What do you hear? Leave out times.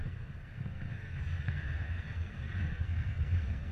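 Wind buffeting the microphone of a camera on a moving bicycle, a steady low rumble, with a fainter hiss that swells and fades and a few small clicks.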